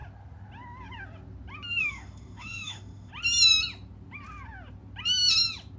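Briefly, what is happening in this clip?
Very young kittens mewing over and over, crying for their mother.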